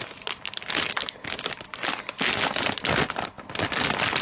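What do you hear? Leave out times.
Metallic anti-static bag crinkling as a motherboard is handled inside it and slid out, in irregular bursts of crackling.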